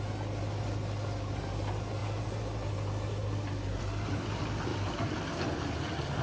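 JCB 3DX backhoe loader's diesel engine running steadily under load, with stone rubble scraping and clattering as the front bucket pushes it, the clatter heavier in the second half.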